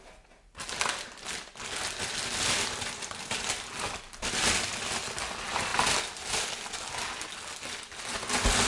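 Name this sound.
plastic bag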